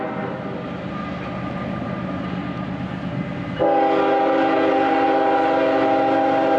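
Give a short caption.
Norfolk Southern diesel freight locomotive's multi-note air horn blowing long, long, short, long, the grade-crossing signal.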